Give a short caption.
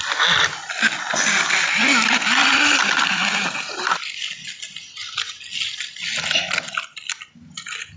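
Plastic toy road roller pushed by hand over wet, gritty mud and a wooden plank: faint, irregular crunching and scraping.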